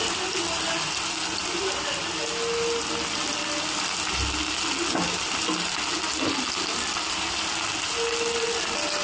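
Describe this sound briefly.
Chopped onions and green chillies sizzling in hot oil in a pressure cooker, with a steel spoon scraping and clicking against the pot as they are stirred.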